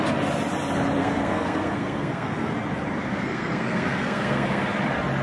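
A road vehicle driving past with steady engine and tyre noise.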